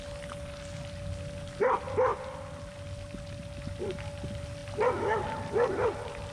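A dog barking: two short barks, then about four more in quick succession a few seconds later.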